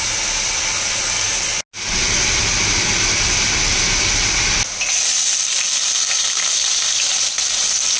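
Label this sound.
frying food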